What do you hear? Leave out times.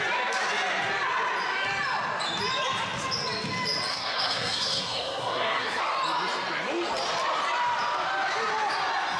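Basketball game sounds in a gymnasium: a ball bouncing on the hardwood court amid players' and onlookers' voices, echoing in the large hall.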